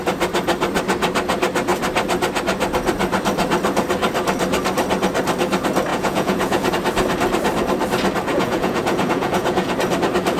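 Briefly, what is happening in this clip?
Small narrow-gauge steam locomotive working along the line, heard from its cab: a rapid, even run of exhaust chuffs with a steady hum underneath.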